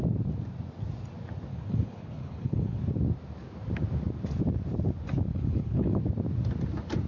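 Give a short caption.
Gusty wind buffeting the microphone, a low rumble that swells and fades over and over.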